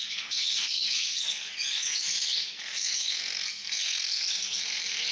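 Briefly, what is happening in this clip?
A roomful of caged small parrots, lovebirds and budgerigars, chattering and squawking over one another in a loud, continuous din, with wings fluttering in the cages.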